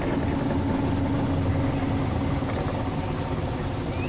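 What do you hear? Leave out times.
A vehicle engine idling steadily with a low rumble and hum.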